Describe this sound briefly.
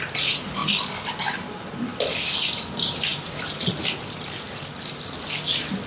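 Water spraying from a handheld shower head onto a person's hair at a shampoo basin, running steadily with irregular splashes and drips into the basin.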